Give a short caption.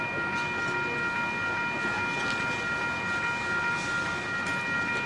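Freight train cars rolling past with wheels squealing in several steady high-pitched tones over the rumble of the train.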